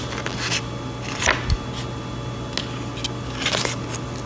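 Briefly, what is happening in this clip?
A small folded paper instruction booklet being unfolded and handled: scattered crisp paper crackles and snaps, about half a dozen, over a faint steady low hum.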